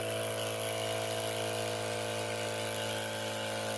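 Procraft LK400 twin-cylinder 12 V tyre compressor running at a steady, even hum, free-running with its air hose not connected to a tyre.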